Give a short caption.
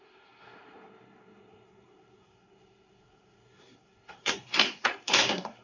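The echo of a 300 PRC rifle shot fading out.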